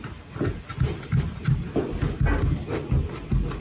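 Hands patting and pressing crumbly shortcrust dough flat into a metal baking tin: soft, irregular thumps, about three a second.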